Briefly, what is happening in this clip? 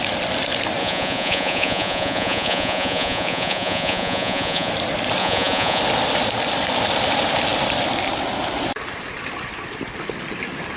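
Battered yellow perch pieces deep-frying in hot Crisco shortening in a skillet: a steady sizzle with dense crackling and popping.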